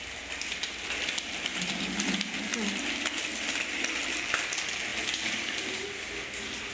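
Small plastic wheels of a toy doll stroller rolling and rattling over a tiled floor as it is pushed along, a steady rumbling rattle with many small clicks.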